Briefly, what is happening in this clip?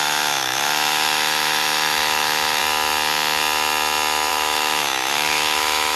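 Bosch PBH 2100 RE SDS-plus rotary hammer drilling into concrete: a steady motor whine whose pitch dips briefly each time the bit bogs down under load.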